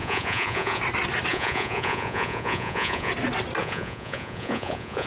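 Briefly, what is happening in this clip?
Cane Corso panting hard from heat and stress, mixed with scuffs and knocks from movement.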